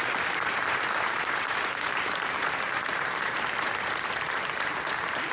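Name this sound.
applause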